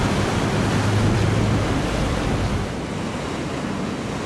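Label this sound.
ocean waves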